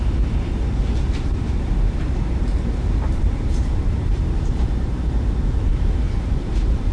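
Steady low rumble of room noise, with a few faint clicks.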